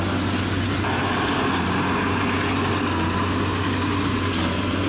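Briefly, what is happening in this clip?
Fendt 930 Vario TMS tractor's six-cylinder diesel engine running steadily under load, pulling a Claas Quadrant 5300 FC large square baler that is working behind it.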